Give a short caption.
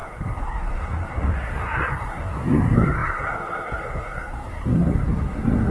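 Wind buffeting the microphone in uneven gusts, with a faint steady engine drone in the distance.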